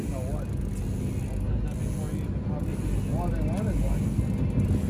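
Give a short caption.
Fishing reel being cranked steadily, a fast run of small mechanical clicks, as a hooked fish is reeled in toward the boat, with a steady low rumble underneath.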